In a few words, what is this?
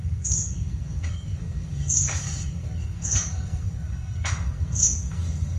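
monkey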